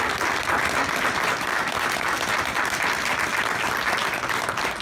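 Audience applauding, many hands clapping densely and thinning out near the end.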